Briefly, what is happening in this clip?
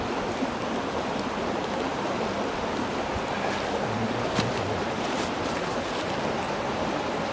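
Shallow river running over stones: a steady rushing of water, with a few faint clicks over it.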